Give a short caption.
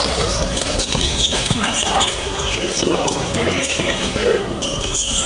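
Basketball practice game in a large gymnasium: players' voices calling out, mixed with a basketball bouncing on the wooden court and short sharp knocks, all echoing through the hall.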